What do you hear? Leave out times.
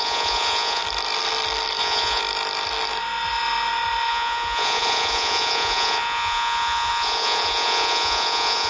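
Electric motor of a Hafner double-wheel sharpening grinder starts up and runs with a steady whine.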